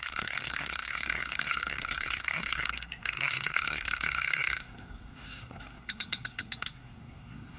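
Fishing reel being cranked quickly to bring in a hooked fish, its gears whirring with a fine ratcheting click. The cranking stops about five seconds in, and a short run of quick clicks follows about a second later.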